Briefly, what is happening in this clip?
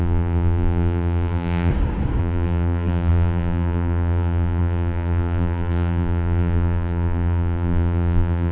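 Steady road and engine noise heard inside a moving car's cabin, a low rumble of tyres and engine.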